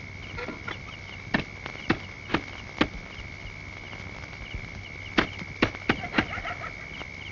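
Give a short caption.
Night insect ambience: a steady high chirring trill, like crickets, runs throughout.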